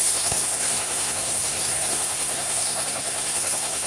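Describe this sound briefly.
Engine-driven band-saw sawmill running steadily through a teak log, a fast regular engine chug under a loud high hiss from the blade.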